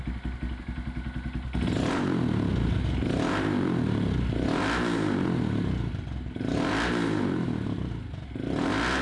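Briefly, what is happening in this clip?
2022 Honda Grom's 125 cc single-cylinder engine breathing through a Yoshimura RS-9T full exhaust, with a throaty, deep note. It idles steadily.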